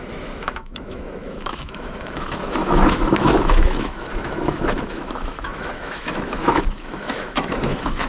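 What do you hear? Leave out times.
Royal Enfield Himalayan motorcycle working slowly down a rocky, sandy off-road slope.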